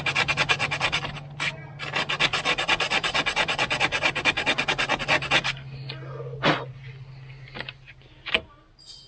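Brush scrubbing battery cable terminal ends clean, in rapid back-and-forth strokes, with a short break about a second in; the scrubbing stops about five seconds in, followed by a few light clicks.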